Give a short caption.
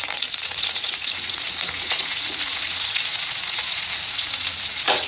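Hot gingelly oil sizzling in an aluminium kadai with mustard seeds and urad dal, with scattered sharp pops.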